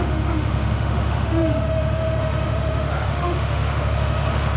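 New Holland compact tractor's diesel engine running steadily as it tows a hayride wagon along a dirt track, a continuous low drone.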